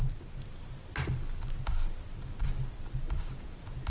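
A few sharp computer mouse clicks, scattered about a second or more apart, over a faint low hum.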